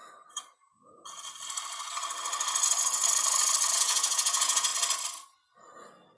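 A bowl gouge cutting the inside of a spinning green cedar bowl on a wood lathe. After a short pause the cut starts about a second in and runs as a loud, even shearing noise with a fast, regular pulse, then stops near the end.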